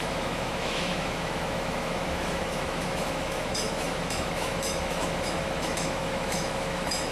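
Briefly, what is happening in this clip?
Steady industrial machinery drone with a constant whine and low hum.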